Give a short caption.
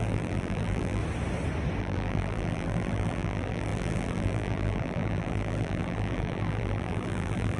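A river in flood, its muddy torrent churning and rushing in large standing waves: a loud, steady rush of water. The flood is surplus water being released from a full dam upstream.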